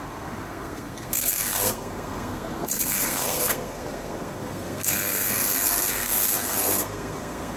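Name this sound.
electric arc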